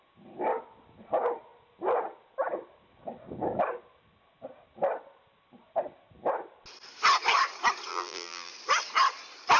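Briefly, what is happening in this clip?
Dogs barking at a snake.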